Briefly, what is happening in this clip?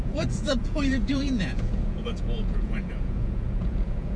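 Steady low road and engine rumble inside a moving car's cabin.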